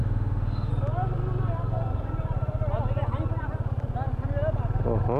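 Motorcycle engine idling with a steady low pulse. Faint voices murmur over it, and a loud nearby voice breaks in just before the end.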